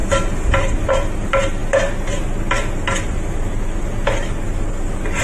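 Light, regular ticking, about two and a half ticks a second, each tick with a brief faint ring. It breaks off for a moment a little past the middle, then goes on.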